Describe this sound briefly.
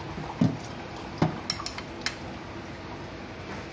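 A metal spoon clinking and scraping against a ceramic plate: about nine sharp, irregular knocks.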